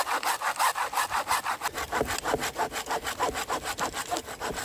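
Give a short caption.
Hand saw cutting through wood in quick, steady back-and-forth strokes.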